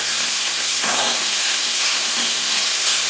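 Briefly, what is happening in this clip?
Ground beef and onions sizzling steadily in a stainless skillet while a silicone spatula stirs and breaks up the meat. A few sharper taps and scrapes of the spatula against the pan.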